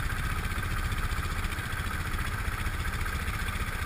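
Quad ATV engine idling steadily while the machine stands still.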